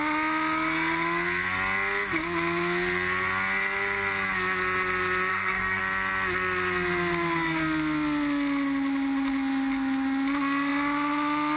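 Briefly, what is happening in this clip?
Onboard sound of a racing sportbike's inline-four engine running hard at high revs on track, with wind rush.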